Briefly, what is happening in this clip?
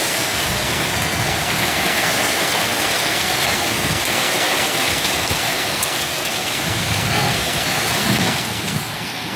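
Strong gusty wind thrashing coconut palm fronds: a steady rushing hiss.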